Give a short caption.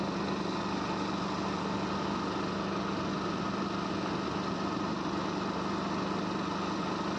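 Small boat engine running steadily, heard from aboard the boat under way.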